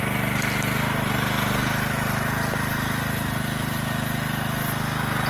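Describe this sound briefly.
Small Kohler petrol engine of a Chargeur-Plus Sphinx mini digger running steadily under load.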